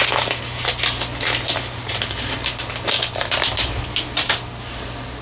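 Quick irregular clicks and crinkling of small plastic packets and tying materials being rummaged through on a fly-tying bench while looking for a pack of eyes. The rustling stops about four and a half seconds in.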